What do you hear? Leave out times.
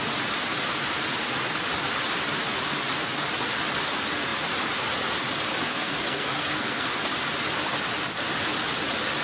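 Small mountain stream running over rocks and spilling in little plunges into a pool: a steady, even rush of falling water.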